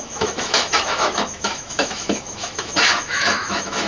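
Laser-cut wooden baseboard parts being handled and lifted off the frame: a couple of sharp wooden knocks, about a second in and again near three seconds, with lighter taps, rubbing and scraping in between.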